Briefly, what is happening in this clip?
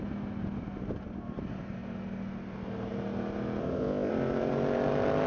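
Loud motorcycle exhaust from a Yamaha MT-07's parallel-twin engine, heard over wind noise.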